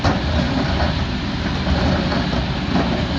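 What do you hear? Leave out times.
Kobelco SK220 hydraulic excavator's diesel engine running under load while it digs.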